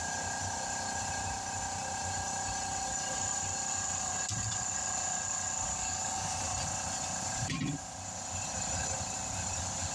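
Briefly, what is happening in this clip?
Tire being inflated through an air hose from a compressor: a steady whine and hiss of running air.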